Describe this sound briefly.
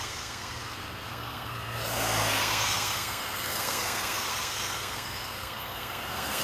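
An uneven low rumble.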